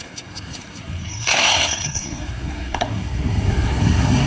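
Motor scooter engine starting about one and a half seconds in with a short loud burst of noise, then running steadily at idle after a click.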